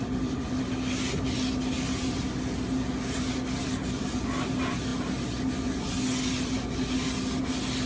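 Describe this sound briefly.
Cloth rubbing over a wooden cutting board in repeated back-and-forth strokes, over a steady low hum.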